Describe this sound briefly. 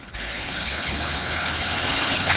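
Diesel engine of a Hino Dutro light truck working hard under load as the truck climbs out of a muddy rut.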